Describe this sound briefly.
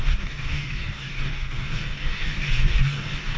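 Wind rumbling on the microphone of a camera carried by a mountain biker riding fast down a dirt singletrack, over a hiss of tyres and bike noise from the trail, with uneven low surges as the bike moves over the ground.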